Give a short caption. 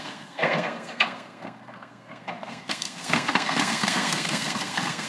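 Wood-frame house being torn down by an excavator: timber and roofing cracking, splintering and crashing.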